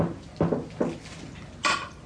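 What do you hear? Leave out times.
Metal spoon clinking and scraping against a ceramic baking dish while meat sauce is spread over pasta: a string of short knocks.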